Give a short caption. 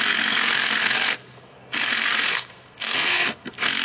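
Impact driver driving long HeadLok structural screws into wooden coop framing.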